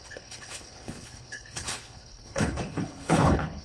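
A removed plastic motorcycle side fairing being handled and set aside: a few light clicks, then two short knocking, rustling bursts about two and a half and three and a quarter seconds in. Crickets sing steadily in the background.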